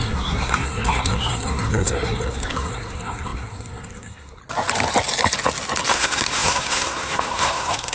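Low rumbling and trickling of a shallow stream where a husky lies, fading away. Then, after a sudden change a little past halfway, a dense crackling and crunching as a dog digs and bites into dry, clumpy soil.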